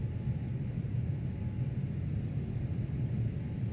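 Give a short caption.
Boeing 787 Dreamliner cabin noise during the descent: a steady low rumble of the jet engines and airflow heard from a window seat.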